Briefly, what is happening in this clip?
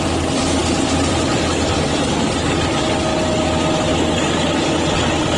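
Diesel locomotive engine running under power as the train pulls away, a steady loud drone with slowly shifting engine tones.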